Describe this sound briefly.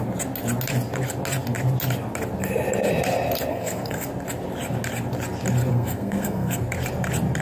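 Hands unscrewing the threaded sections of a Thor M2 laser pointer's body: scattered small clicks and scraping from the threads and fingers.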